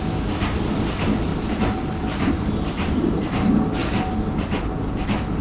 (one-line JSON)
{"title": "Maribor, Obrezna ulica - metal workshop, punch", "date": "2012-05-30 11:58:00", "description": "a punch or something similar at work", "latitude": "46.56", "longitude": "15.62", "altitude": "279", "timezone": "Europe/Ljubljana"}